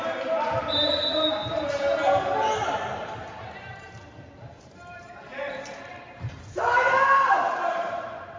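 A volleyball bouncing a few times on a hardwood gym floor, among players' shouts that echo in the large gymnasium. The loudest shouting comes about three-quarters of the way through.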